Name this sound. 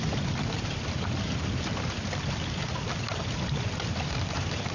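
thunderstorm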